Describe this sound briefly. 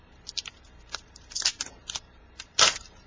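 Foil wrapper of a 2010 Bowman baseball card pack crinkling and crackling in the hands as the pack is opened. There is a run of sharp crackles.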